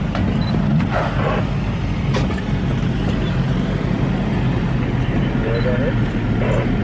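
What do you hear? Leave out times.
Safari vehicle's engine running low and steady.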